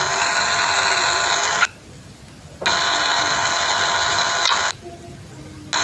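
Steady hiss and faint hum from an open microphone on a video call, switching abruptly on and off in blocks of one to two seconds, with a sharp click near the end of the second block.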